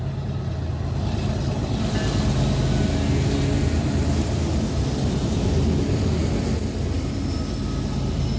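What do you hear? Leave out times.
Union Pacific freight train passing close by.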